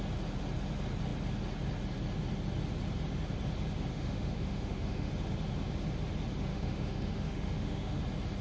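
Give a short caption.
A truck engine idling steadily, a low even hum.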